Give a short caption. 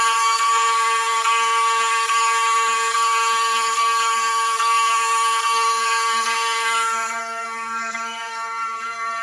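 Wheelock fire alarm horn sounding a continuous buzzing tone with fine regular ticking, set off by a manual pull station on a Fire-Lite MS-9600 alarm panel.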